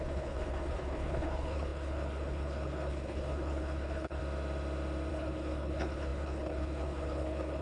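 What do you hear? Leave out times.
Mecalac 6MCR compact tracked excavator's diesel engine running at a steady, unchanging pitch while the machine works slowly on the dirt in loader mode.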